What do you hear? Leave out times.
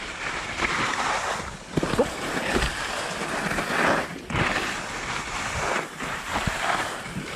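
Skis scraping across firm groomed snow through linked turns.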